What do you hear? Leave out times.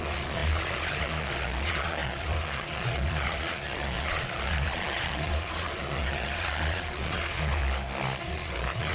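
Two Mikado Logo 700 electric RC helicopters flying 3D aerobatics: main rotor blades whirring with the electric motors' whine.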